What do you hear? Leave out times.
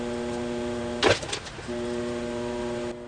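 Electric motor of a bead roller humming steadily while an aluminum panel is fed through.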